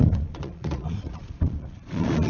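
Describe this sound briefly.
A 1-inch PVC pipe outrigger knocking and rubbing against the hard plastic kayak as it is pushed into a hole in the deck.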